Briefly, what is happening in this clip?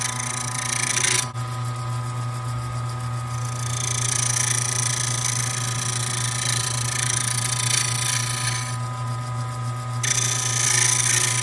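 Wood lathe running with a steady hum while a turning gouge cuts a spinning wooden blank, the hiss of the cut coming and going.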